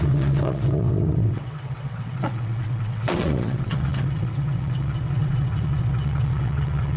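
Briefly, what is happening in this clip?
Six-wheel dump truck's diesel engine running with a very loud exhaust, held at raised revs while the hydraulic bed tips the load.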